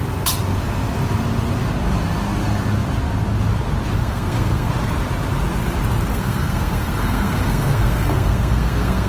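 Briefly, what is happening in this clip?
Steady rumble of road traffic passing a street corner.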